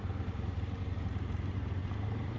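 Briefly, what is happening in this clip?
A small engine on a gigging boat running steadily: a low, even drone.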